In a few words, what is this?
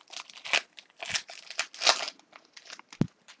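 card pack wrapper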